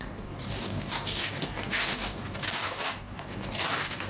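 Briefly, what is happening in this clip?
Ice cream wrapper crinkling and tearing as it is peeled off, an uneven run of crackles.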